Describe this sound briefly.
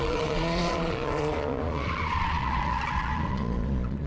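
A car's tyres squealing as it spins donuts, the squeal wavering in pitch and coming in several spells, over the low rumble of the revving engine.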